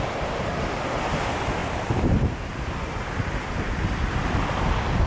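Surf washing up the beach, with wind buffeting the microphone, and two louder low rushes, about one and a half seconds in and near the end.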